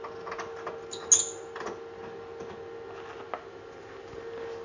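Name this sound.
ratchet spanner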